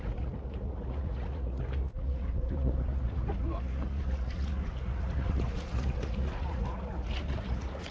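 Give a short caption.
Wind buffeting the microphone on a small open fishing boat at sea, a dense steady rumble, with water splashing about the hull.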